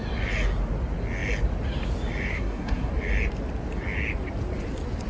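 An animal calling in a series of short calls, about six of them at a little under one a second, over a low steady rumble.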